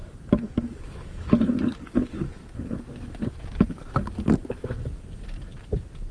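Irregular knocks, clicks and scuffs over a low rumble of handling noise on the microphone: a person clambering and handling things among rocks with the camera. The knocks are densest around one and a half seconds in.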